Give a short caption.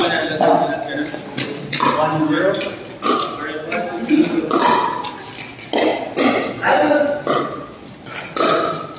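Pickleball paddles striking a plastic ball, with the ball bouncing on a wooden gym floor: many sharp pocks and taps at irregular intervals, over players' voices and chatter echoing in a large hall.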